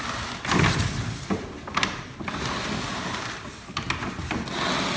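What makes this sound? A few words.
sawdust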